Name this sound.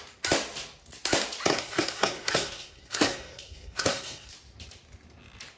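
airsoft gun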